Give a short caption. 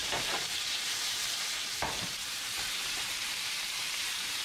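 Gafftopsail catfish fillets frying in smoking-hot olive oil in a nonstick pan: a steady sizzle, with a few light knocks as the fillets are laid in and moved about.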